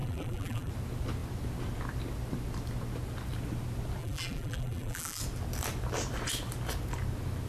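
Snow crab leg shells cracking and crunching as they are broken open and bitten: one sharp crack about halfway through, then a quick cluster of cracks and crunches over the next two seconds.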